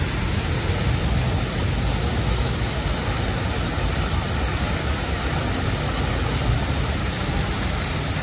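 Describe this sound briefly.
Steady rush of splashing water from a large public fountain, over a low rumble of city traffic.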